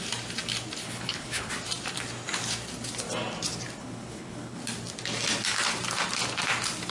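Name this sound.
paper rustling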